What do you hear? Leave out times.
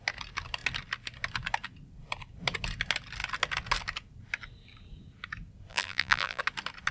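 Computer keyboard typing.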